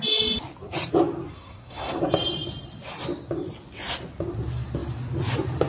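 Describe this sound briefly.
Sheets of craft paper being handled and rolled in the hands: repeated short crackling rustles and rubs of paper against paper and the tabletop.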